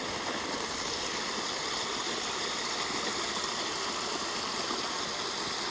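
Shallow creek water running steadily, a small stream flowing over a shallow bed.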